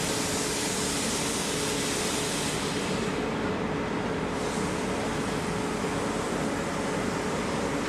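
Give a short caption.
WP class 4-6-2 steam locomotive working a train, a steady heavy rush of noise with three long spells of loud steam hiss.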